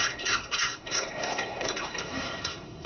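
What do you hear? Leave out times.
Light metallic clicks and clinks from a steel helicoil insert and its winding tool being handled and fitted into a cast-iron block.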